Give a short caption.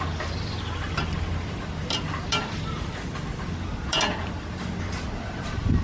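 A wire-mesh strainer clinking and tapping against a stainless steel pot as shrimp are lowered into the water.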